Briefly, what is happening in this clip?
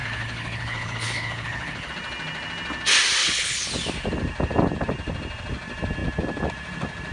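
Natural-gas Autocar ACX garbage truck running at the curb.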